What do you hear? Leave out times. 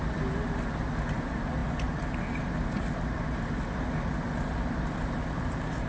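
Crane truck's diesel engine running steadily with an even low rumble while its loader crane is working.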